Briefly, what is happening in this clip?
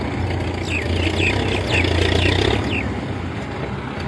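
Diesel tractor engine running steadily under load as it pulls a trailer heaped with earth.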